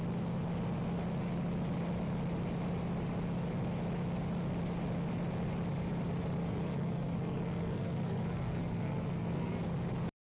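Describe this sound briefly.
Cockpit sound of an AT-6 Texan in flight: its Pratt & Whitney R-1340 nine-cylinder radial engine and propeller making a loud, steady drone with a strong low hum, under rushing air.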